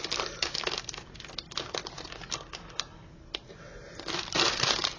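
A plastic instant-ramen packet crinkling as it is handled, with dense crackling at first, only scattered crackles in the middle, then thick crackling again near the end.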